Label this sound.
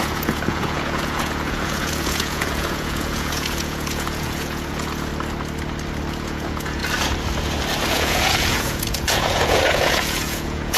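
shovel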